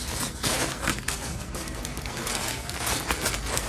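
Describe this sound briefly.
Clothes being handled and folded: steady rustling of fabric with small irregular crinkles.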